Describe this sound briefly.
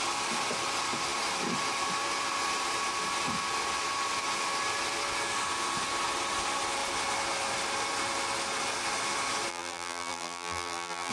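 A small electric motor running steadily: a constant whine over a rushing, airy noise.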